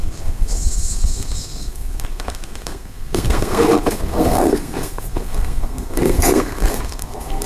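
Cardboard gift box being handled and opened: rustling and scraping of card and paper, with a brief higher scrape about half a second in.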